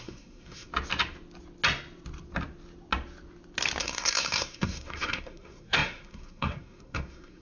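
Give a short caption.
A tarot deck being shuffled by hand.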